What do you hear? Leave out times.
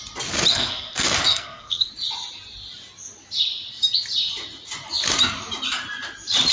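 Caged canaries chirping in short repeated calls, with wings fluttering and sharp little knocks as they hop about the perches and wire.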